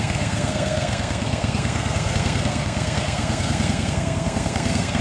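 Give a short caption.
2006 Harley-Davidson Softail Deuce's air-cooled V-twin engine running steadily at low speed, little above idle, as the bike is ridden slowly through tight cone weaves.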